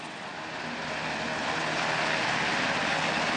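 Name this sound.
helicopter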